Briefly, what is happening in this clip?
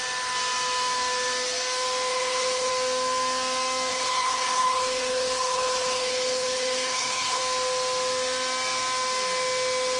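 CNC router spindle whining at a steady high pitch while its bit carves wood, with a continuous hiss of cutting over it.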